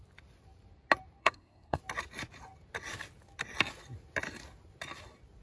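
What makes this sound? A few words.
pick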